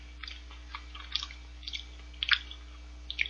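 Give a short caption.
A person eating udon noodles.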